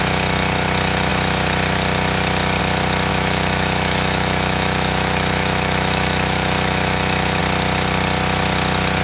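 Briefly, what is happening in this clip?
Small gasoline engine of a towable log splitter running steadily at idle, its pitch unchanging.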